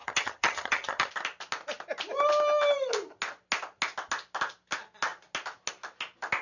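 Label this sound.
clapping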